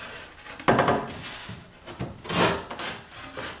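A Paulownia wood panel being worked into a tight fit, rubbing and scraping against the neighbouring board in a few short, irregular pushes.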